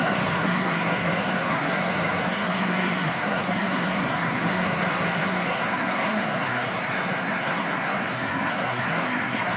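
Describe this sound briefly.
Hook truck's engine running steadily while driving the hydraulics of a Palfinger hooklift, which holds the container tipped up with its boom extended as for a dump.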